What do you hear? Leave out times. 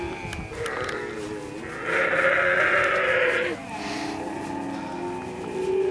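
Dromedary camels calling at a feeding trough: long, drawn-out calls.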